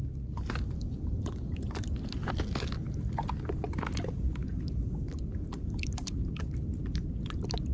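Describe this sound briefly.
Small waves lapping at a pebbly lakeshore, with many scattered crackling ticks of water over stones, over a steady low rumble of wind on the microphone.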